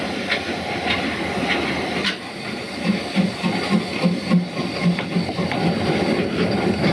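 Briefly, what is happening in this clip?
Small Bagnall 0-4-0 saddle tank steam locomotive working slowly along the line.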